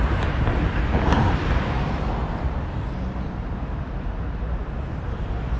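City road traffic: cars running along a multi-lane street in a steady noisy hum, a little louder about a second in.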